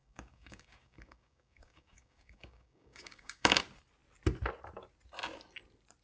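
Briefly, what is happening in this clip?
Precision screwdriver bit clicking and scraping against the small screws on a plastic smartwatch bezel, in irregular short strokes.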